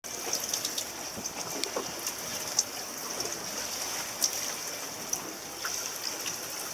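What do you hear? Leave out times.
Water rushing and splashing along the hull of a small boat under way, with a steady high hiss and a few sharp knocks.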